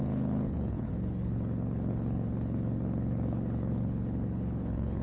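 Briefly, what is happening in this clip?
Triumph Scrambler motorcycle engine running under way.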